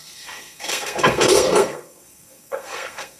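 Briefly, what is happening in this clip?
Wall-mounted PC case being lifted off its metal wall-mount bracket.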